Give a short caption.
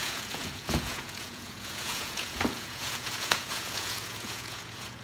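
Plastic bag packaging crinkling and rustling as it is handled and pulled from a cardboard box, with a few sharp knocks.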